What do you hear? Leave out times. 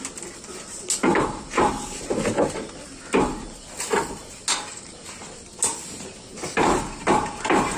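Terracotta roof tiles clinking and knocking against each other as they are handled and set into place: irregular sharp knocks, sometimes several in quick succession.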